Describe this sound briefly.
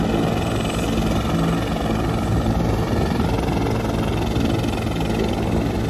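Medevac helicopter running on the ground before takeoff: a steady turbine whine of several high tones over a low engine and rotor drone.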